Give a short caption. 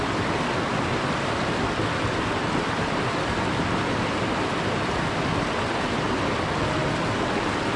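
Mountain stream water rushing steadily, an even, unbroken noise of flowing water.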